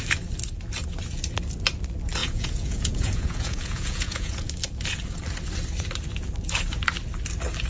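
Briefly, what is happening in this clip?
Clear red slime mixed with white foam beads being squeezed and pressed by hand, giving many small irregular crackles and pops over a steady low hum.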